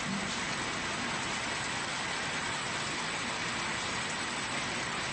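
Rotary hot-melt glue labeling machine running steadily, its bottle turret turning: an even mechanical rush of noise with a thin high-pitched whine over it.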